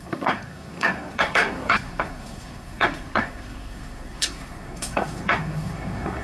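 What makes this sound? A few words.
metal pan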